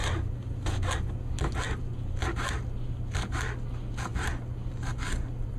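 Kitchen knife slicing a red sweet pepper into thin strips on a cutting board: repeated short cuts and taps of the blade on the board, about two a second, with one louder knock about one and a half seconds in. A steady low hum runs underneath.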